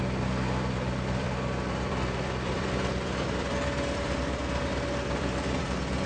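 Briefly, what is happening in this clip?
Diesel engine of a Volvo single-drum road roller running steadily as the roller drives slowly along the road.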